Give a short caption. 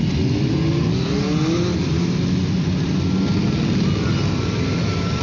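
A procession of motorcycles riding past slowly, their engines rumbling together.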